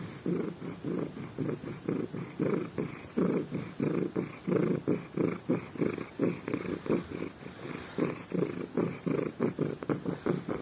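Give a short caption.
Domestic tabby cat purring loudly in a steady pulsing rhythm while its ears are rubbed, a sign of its pleasure.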